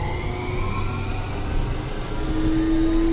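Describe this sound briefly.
Kintetsu Osaka Line electric train heard from inside the car.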